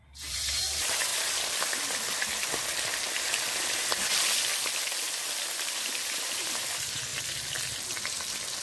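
Pieces of sorputi fish sizzling as they fry in hot oil in an iron kadai. The sizzle starts suddenly just after the start, as the fish goes into the oil, then carries on as a steady hiss with scattered crackles.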